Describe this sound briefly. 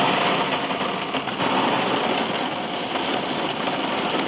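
Heavy rain drumming on the roof and windows of a car, heard from inside the cabin as a dense, steady patter that swells and eases slightly.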